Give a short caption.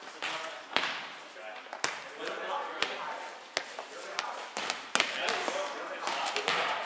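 Volleyballs being hit and bouncing on a gym floor.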